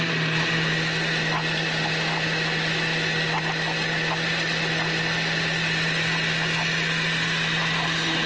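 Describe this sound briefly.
Electric countertop blender running steadily, blending chopped green onion tops with a little wine.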